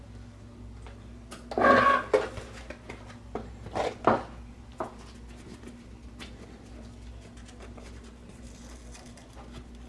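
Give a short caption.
A plastic Cricut cutting mat with a cut gasket sheet on it being handled: scattered rustles, clacks and taps.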